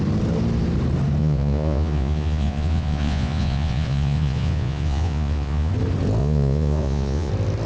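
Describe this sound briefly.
Historic rally cars taking a snowy hairpin one after another, their engines revving up and down repeatedly through the gears.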